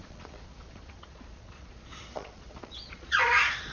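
Mostly quiet room while a man chews, with a few faint clicks. Near the end comes a brief voice-like sound.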